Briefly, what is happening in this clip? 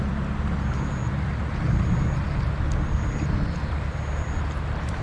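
Steady low rumbling background noise outdoors.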